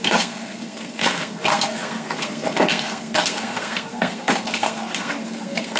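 Light, irregularly spaced taps and clicks of plastic kitchen containers being handled while salt is added to raw fish pieces in a plastic bowl, about a dozen short knocks in all.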